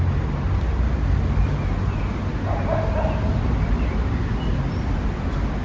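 A brief animal call about halfway through, over a low steady hum.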